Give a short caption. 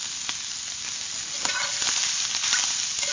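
Cajun sausages frying in a cast iron skillet over campfire coals: a steady sizzling hiss with scattered small pops.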